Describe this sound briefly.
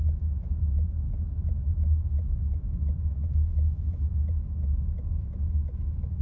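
Low, steady rumble of a moving car's engine and road noise heard from inside the cabin.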